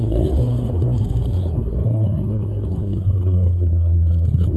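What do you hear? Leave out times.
Engine of a Peugeot RCZ R, a turbocharged 1.6-litre four-cylinder, heard from inside the cabin. It runs with a steady low drone under light load at a moderate reconnaissance-lap pace.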